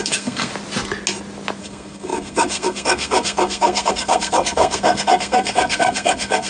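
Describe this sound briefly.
Flat hand scraper working an aluminium plate: rapid short scraping strokes in runs, broken by brief pauses, with a few sharper clicks. Little pressure is needed because aluminium is soft.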